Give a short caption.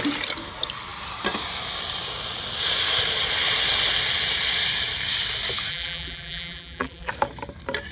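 Curry sizzling in a steel kadai over a wood fire while a metal spatula stirs it, scraping and clicking against the pan.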